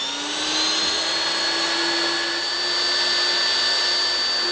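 Electric ground-screw driver's motor spinning up with a rising whine over about the first second, then running steadily as it turns a steel ground screw down into the soil.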